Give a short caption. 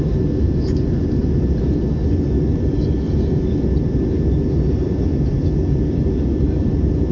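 Steady low rumble of an Airbus airliner in flight, heard inside the cabin at a window seat over the wing: engine and airflow noise with a faint steady whine on top.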